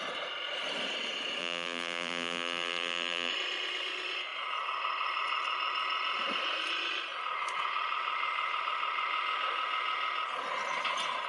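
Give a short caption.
Radio-controlled Liebherr tracked loader working, its electric drive and hydraulics giving a loud, steady high whine that steps up and down in pitch as it moves and works the bucket.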